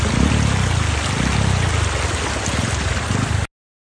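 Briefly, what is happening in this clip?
Hero Impulse motorcycle's single-cylinder engine running as it is ridden off-road, under a steady rushing noise.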